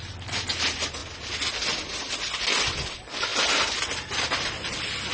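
Plastic bags rustling and crinkling as they are handled, with small clicks and one sharp knock about two and a half seconds in.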